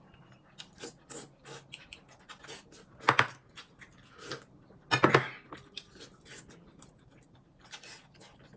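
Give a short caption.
Eating at the table: chopsticks clicking and scraping against a porcelain bowl, with chewing and mouth noises.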